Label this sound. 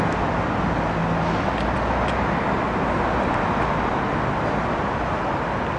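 ambient noise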